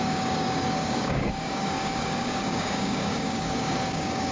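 Homemade propane-fuelled turbojet with a radial turbine running steadily: a rushing jet noise with a steady high whine over it, briefly dipping about one and a half seconds in.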